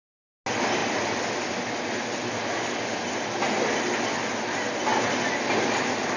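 Cereal bar turntable feeder running: the stainless steel disk spinning while bars tumble from the hopper and slide and clatter against the metal and each other, a steady dense rattle. It cuts in suddenly less than a second in.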